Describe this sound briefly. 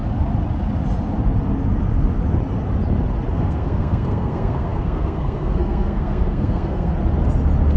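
Outdoor city ambience.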